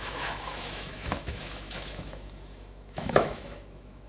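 Cardboard rubbing and scraping as a boxed product is slid out of a shipping carton, with a couple of light knocks and one louder thump about three seconds in.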